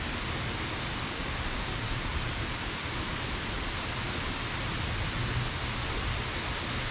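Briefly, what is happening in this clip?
Steady rain falling, an even hiss with a few sharper drop taps standing out.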